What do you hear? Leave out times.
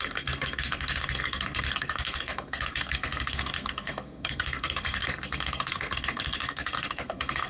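Fast, continuous typing on a Linworks Montage polycarbonate mechanical keyboard fitted with lubed Everglide Red V2 linear switches and Everglide V2 stabilizers. The keystrokes are a dense run of clicks with a few brief pauses.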